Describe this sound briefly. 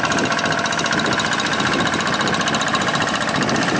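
Old single-cylinder diesel engine of a two-wheel hand tractor running steadily under load as it drags its cage wheels through flooded paddy mud.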